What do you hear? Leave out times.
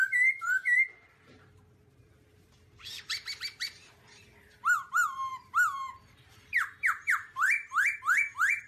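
Black-throated laughingthrush (Garrulax chinensis) singing a varied run of clear whistled phrases: repeated rising slurs, quick couplets and a fast trill.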